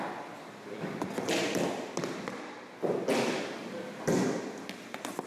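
Hockey pucks being shot: a series of sharp knocks of stick on puck and pucks striking the goalie's pads, net and boards, some with a short scrape of stick or puck along the floor.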